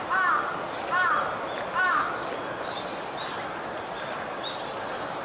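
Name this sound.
crow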